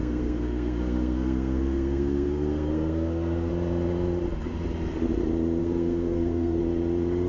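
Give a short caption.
Kawasaki ZX-10R's inline-four engine heard from on the bike while riding.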